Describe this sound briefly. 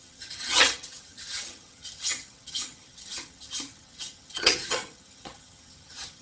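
A paintbrush sweeping metal chips off a 3D-printed plastic chip cover: faint, soft brush strokes at an irregular pace.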